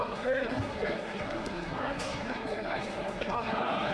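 People's voices, talking in a busy indoor dining area.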